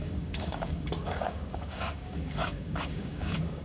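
Light handling noises: scattered small clicks, taps and rubs as a die-cast toy car is moved and turned on a plastic cutting mat, over a steady low background hum.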